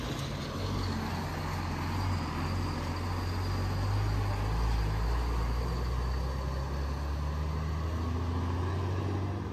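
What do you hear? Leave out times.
Heavy diesel tractor-trailers pulling away under load and passing, the engines working up through the gears with pitch climbing and dropping back at each shift, over road traffic noise.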